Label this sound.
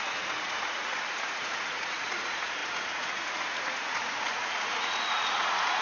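applause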